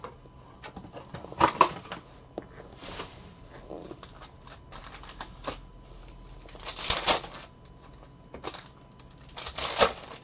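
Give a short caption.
A cardboard trading-card blaster box being torn open and its wrapped card packs handled: irregular crinkling, tearing and rustling of cardboard and plastic wrap.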